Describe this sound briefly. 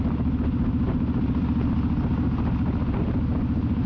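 Motorcycle engine running steadily at road speed, heard from the bike itself.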